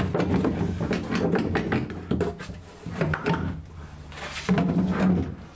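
A carpeted floor panel being handled and lifted out of the cabin sole: a run of knocks, clunks and scrapes, with a louder scraping stretch about four and a half seconds in.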